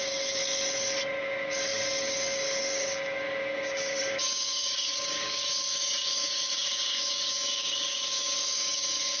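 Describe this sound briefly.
Metal clinks as an aluminium wheel hub is set in a lathe chuck.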